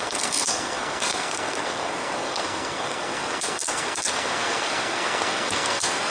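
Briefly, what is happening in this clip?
Sharp knocks and taps from tool work by hand.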